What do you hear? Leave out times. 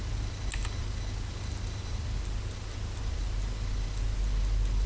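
Steady low electrical hum.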